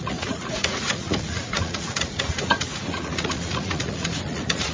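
Paper shop towel being wiped over a bare sheet-steel car fender: faint scuffing with many light ticks in quick, irregular succession.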